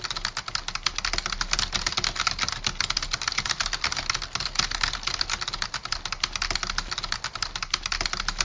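Fast, continuous typing on a computer keyboard, a dense patter of key clicks. Near the end, a few short rising chirps join in.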